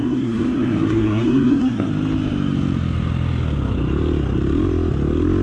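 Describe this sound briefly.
Dirt bike engine under hard riding, its pitch climbing and dropping over and over as the throttle is opened and rolled off through the turns and gear changes.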